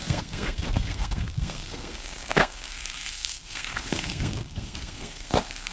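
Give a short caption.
Close-miked ASMR trigger sounds: something small is torn and crinkled between the fingers right at the microphone, giving a dense run of fine crackles and sharp clicks.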